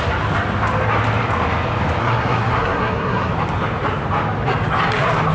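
An akita and a smaller dog playing together, scuffling at close quarters.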